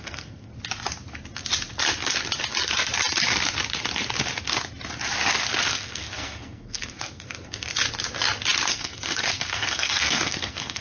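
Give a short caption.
Foil trading-card pack wrappers being torn open and crinkled by hand, with cards slid out and sorted onto a stack: irregular bursts of crinkling and rustling.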